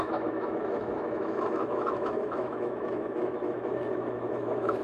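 Drill press running with a hole saw cutting into a diamond-plate panel: a steady motor hum under the grinding of the cut. The hole saw wobbles in the cut, which leaves the hole slightly oversized.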